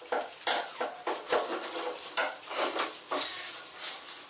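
A screwdriver tip scraping and clicking in the plastic seal groove of a car headlamp housing as the old rubber seal is picked out: a string of short, irregular scrapes and clicks, roughly two a second.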